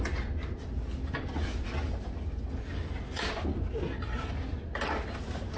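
Wooden toy pieces and cardboard packaging being handled: a sharp knock about three seconds in and another brief knock a second and a half later, with light rustling and scraping between.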